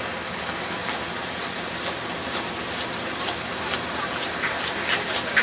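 Footsteps crunching on packed snow, about two steps a second, growing louder toward the end.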